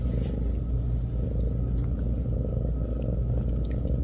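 Bengal cat purring steadily, a low continuous purr.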